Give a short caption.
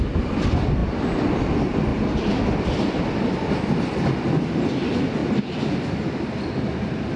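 Berlin U-Bahn train running on the track, with a dense rumble and its wheels clacking over rail joints a few times.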